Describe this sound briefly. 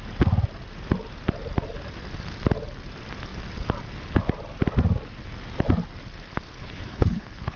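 Dirt bike at low speed on rough ground.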